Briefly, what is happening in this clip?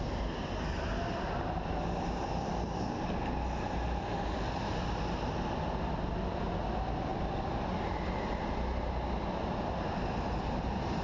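Go-kart motor running at speed, with a whine that rises and falls in pitch as the kart speeds up and slows through the corners, over a steady rushing noise.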